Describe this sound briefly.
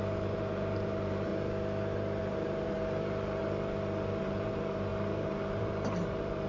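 Outboard motor of a small boat running steadily at cruising speed, a constant hum with no change in pitch.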